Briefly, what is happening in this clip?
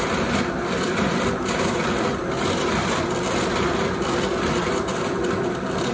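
A click.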